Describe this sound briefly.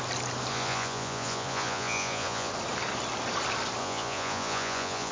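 Small waves lapping and trickling against the lakeshore, with scattered little splashes.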